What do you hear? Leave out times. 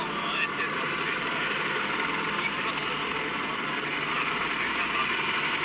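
Military helicopters, a tandem-rotor Chinook with Apache escorts, flying past in formation: a steady rotor drone heard through window glass, mixed with people's voices.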